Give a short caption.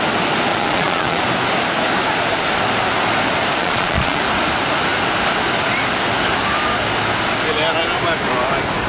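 Waves breaking and washing on a surf beach, a steady rush, with wind buffeting the microphone.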